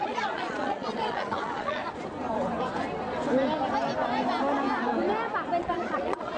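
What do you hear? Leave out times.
Many people chattering at once: a steady, fairly loud babble of overlapping voices, none standing out clearly.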